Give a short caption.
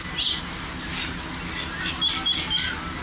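Small birds chirping.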